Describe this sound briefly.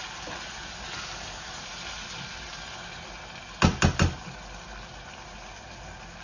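Shutki (dried beef) bhuna frying in oil in a stainless steel pot.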